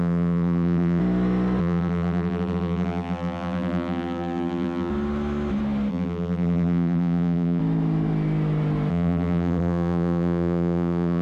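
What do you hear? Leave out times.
Onboard sound of a NASCAR Cup Series car's V8 engine at race pace.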